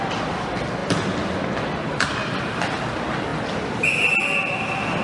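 A referee's whistle blown once, a single short blast of under a second, about three and a half seconds in. A few sharp knocks come before it over steady background noise.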